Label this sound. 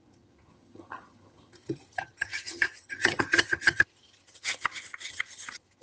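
bike parts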